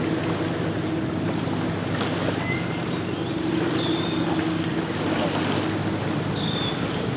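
A distant motorboat engine drones steadily across the lake. About three and a half seconds in, a bird gives a rapid high trill lasting a few seconds, with a few short chirps around it.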